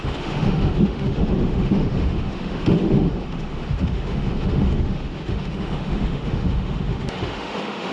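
Thunderstorm: heavy rain hissing steadily over low, rolling thunder that swells about half a second in and again about two and a half seconds in. The rain sound begins abruptly just after the start.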